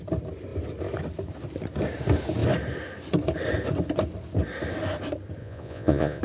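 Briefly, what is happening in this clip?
Handling noise: clothing rustling and rubbing against the camera's microphone, with irregular clicks and knocks from hands working at plastic trim under a car's steering column.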